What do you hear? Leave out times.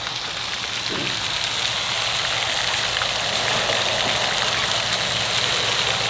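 A steady hiss of outdoor background noise by a pond, even and without any clear rhythm or distinct events.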